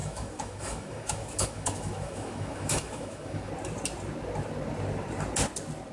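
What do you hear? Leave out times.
Light plastic clicks and taps of fingers handling an opened laptop's case, pulling speaker wires from their routing and working the small plastic catches. The clicks are scattered and irregular.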